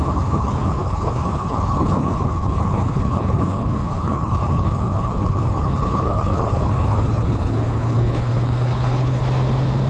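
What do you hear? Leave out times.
Formula Renault single-seater's engine running hard at speed, heard from the cockpit with wind rush.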